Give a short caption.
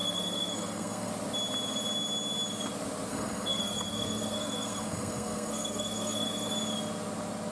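Heavy TATA lorry's diesel engine running as it drives away, fading steadily into the distance.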